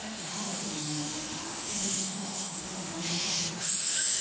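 Electric radio-controlled drift cars running and sliding on a polished indoor track: a steady high whine over a hissing haze, growing louder near the end as a car passes close.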